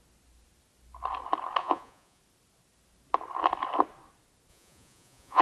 In the all-animals-eating collection, this recording is about a slug eating a spinach leave. I was wishing to do this on the same time of the snail recording, but this brat didn’t want to eat anything !! So, I put it in a pot during 24 hours, in a dry place, and I famished it. After this time of latency, strategy was to put it on a wet young spinach leave, as I know slug adore this kind of vegetables. I put two contact microphones below the leave, fixed on toothpicks. Slug immediately eat this banquet, making big holes in spinach.
The sound of a slug eating is clearly more flabby than a snail, but it remains quite interesting.
Mont-Saint-Guibert, Belgium, 1 June 2016, 18:20